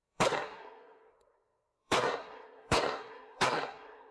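Five shots from a 9mm pistol: a single shot, then after a pause of nearly two seconds four more in quick succession, under a second apart. Each shot trails off in a fading echo.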